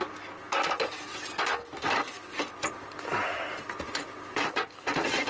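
Hard plastic parts of a Corona dehumidifier clicking and knocking as they are handled and fitted back together, with a brief scraping rub about halfway through.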